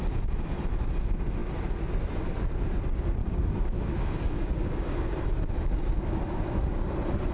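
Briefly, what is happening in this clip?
Jet airliner engines running loud: a deep, crackling rumble for the first part.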